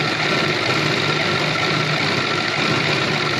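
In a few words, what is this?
sewing machine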